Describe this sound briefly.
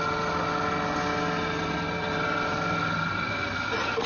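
WS-L1530A CNC wood lathe running: its spindle and cutter head whine steadily while a wooden blank is turned and machined.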